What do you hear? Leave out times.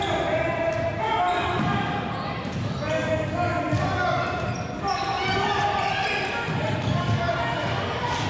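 A basketball bouncing on a hardwood gym floor during play, with indistinct shouting voices echoing through the large hall.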